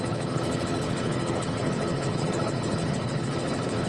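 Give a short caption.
Helicopter in steady flight: a constant engine and rotor drone with several held higher tones above it, unchanging throughout.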